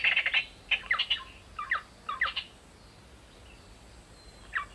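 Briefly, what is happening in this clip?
Bold-striped tit-babbler (ciung-air coreng) calls.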